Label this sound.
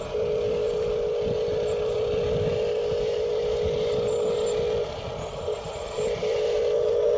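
RC truck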